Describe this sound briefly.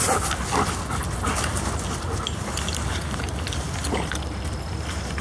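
Dogs moving along a grass trail.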